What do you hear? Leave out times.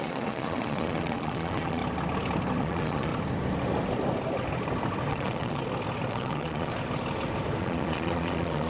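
British Rail Class 31 diesel locomotive 31452 running with a train, heard from the open window of the carriage behind. Its English Electric V12 engine gives a steady drone over continuous wheel-on-rail noise.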